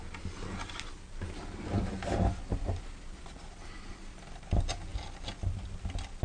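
Hands handling a plastic utility box and wiring on a wooden tabletop: rustling, light scraping and small clicks as wires are pulled through a grommet, with a few louder knocks of the box and metal parts in the second half.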